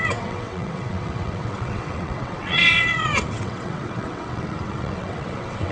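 Persian queen in labor meowing. The tail of one cry ends in the first half-second, then comes one loud, drawn-out meow about two and a half seconds in.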